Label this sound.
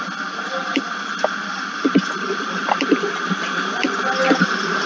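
computer mouse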